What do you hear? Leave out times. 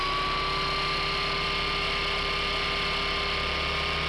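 Thunder Tiger Mini Titan E325 electric RC helicopter in flight, heard from a camera mounted on it: a steady whine from the motor and gears over a loud, heavy rotor drone.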